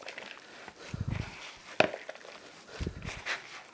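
Ground beef mixed with shredded cheddar, diced onions and chipotle peppers being kneaded by gloved hands in a bowl: faint squishing, louder in two short stretches about a second and three seconds in, with a single click at about two seconds.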